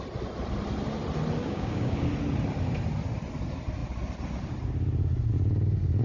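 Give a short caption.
Vehicles wading one after another through flood water over a ford: engines running steadily under load while water splashes and rushes around the wheels.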